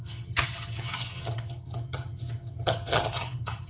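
Light rustling and a few small clicks from kitchen items being handled at the counter, over a steady low hum.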